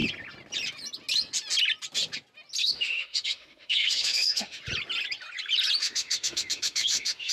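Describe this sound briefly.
A flock of budgerigars chattering and warbling, a dense stream of rapid high chirps from many birds at once.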